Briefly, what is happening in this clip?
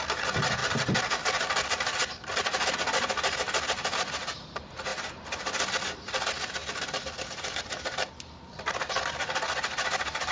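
Garlic cloves grated on a stainless steel box grater: a fast, loud rasping of many fine strokes in several spells with short pauses.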